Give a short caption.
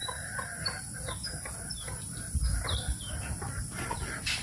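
Free-ranging chickens clucking and calling, with many short calls throughout.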